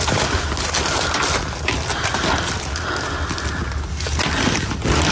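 Wet magazines and papers being picked up and shifted by hand: scattered light knocks and rustles over a steady low hum.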